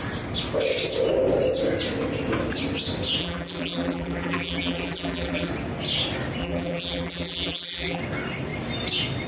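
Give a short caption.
Small birds chirping over and over, many short, quick calls scattered throughout.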